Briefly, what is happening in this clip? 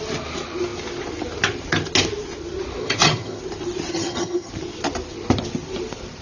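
A handbag being handled, giving scattered sharp clicks and taps.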